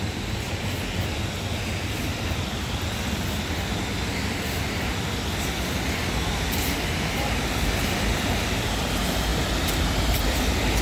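Rushing water of a small river spilling over rock ledges in low waterfalls, a steady rush that grows gradually louder.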